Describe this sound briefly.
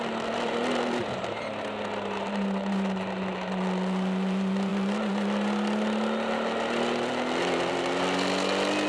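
The turbocharged flat-six of a 650 hp Porsche 911 TurboCup race car at full effort, heard from inside the cabin.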